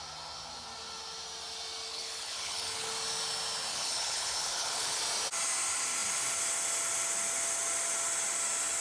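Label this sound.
CNC router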